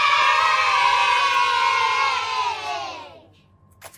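A group of children cheering together in one long shout that falls in pitch and fades out about three and a half seconds in.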